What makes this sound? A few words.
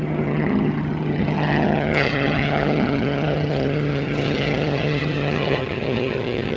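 engine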